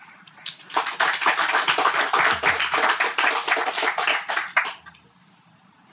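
Audience applauding, starting about a second in and stopping about five seconds in.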